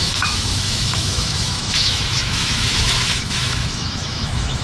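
Compressed air hissing through an air chuck held on an old car tyre's valve stem, in uneven spurts with a few sharp clicks near the start. The valve stem is leaking, so air escapes there as it is filled.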